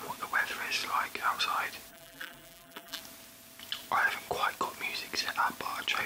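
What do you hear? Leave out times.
A man whispering in short phrases, too quietly for the words to come through, so as not to wake a sleeping household. A faint steady hum runs underneath.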